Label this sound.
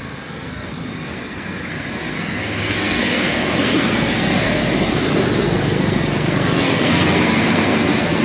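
road traffic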